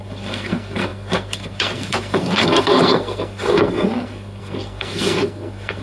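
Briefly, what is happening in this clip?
Hard plastic parts of a Biltema LBS 2600 leaf blower/vacuum being handled and fitted together.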